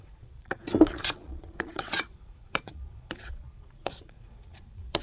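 Metal spoon clinking and scraping against a glass bowl as whipped egg whites are folded into egg-yolk batter. Irregular sharp taps, the loudest about a second in.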